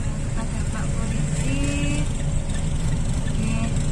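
Steady low rumble of a car's running engine heard from inside the cabin, with one short, faint voice sound about two seconds in.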